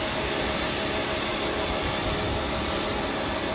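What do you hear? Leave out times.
Bosch Aquatak 125 electric pressure washer running steadily, its motor and pump humming under the hiss of water spraying from the lance in the spread-out fan mode onto car bodywork.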